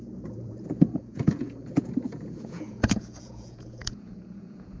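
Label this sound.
boat knocks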